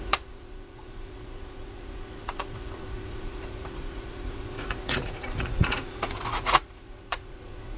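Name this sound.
hand tools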